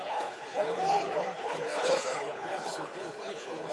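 Several footballers' voices shouting and calling to each other across the pitch, overlapping. They have the open, echoing sound of an almost empty stadium.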